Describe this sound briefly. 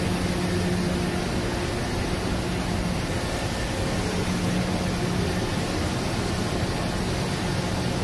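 Steady hiss and low hum of factory machinery and ventilation.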